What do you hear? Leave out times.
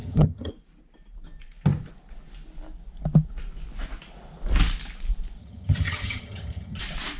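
Rustling and clatter among piled junk.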